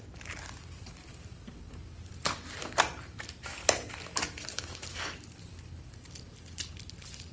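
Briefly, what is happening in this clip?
Hands mixing and kneading white slime full of foam cubes, tinsel and beads in a glass dish.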